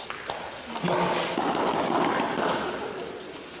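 Two people grappling on foam mats: clothing rustling and a scuffle of knees, hands and bare feet shifting and tapping on the mat, with many small clicks. It picks up about a second in and dies away near the end.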